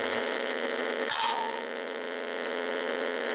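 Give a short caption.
Steady electrical buzz with many even overtones in a CCTV camera's audio, with faint voices coming through now and then.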